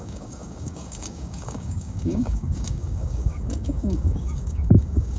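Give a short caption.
A chicken clucking at intervals, with a few sharp knocks.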